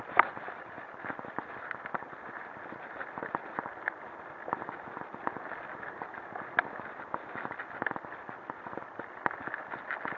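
Lapierre mountain bike riding fast over a dirt forest trail: a steady rushing noise from the tyres and air, with frequent sharp rattles and knocks as the bike bounces over bumps and roots, the strongest knock about half a second in.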